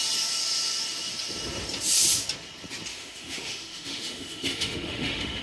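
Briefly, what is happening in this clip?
A Class 66 diesel freight locomotive with a two-stroke V12 engine approaches and passes close by.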